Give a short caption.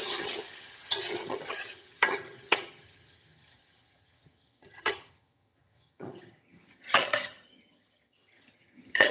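Water poured into a hot metal kadai of frying potatoes and pointed gourd, hissing and sizzling loudly.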